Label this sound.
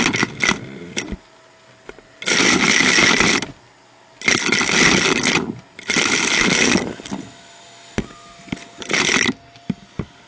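vacuum cleaner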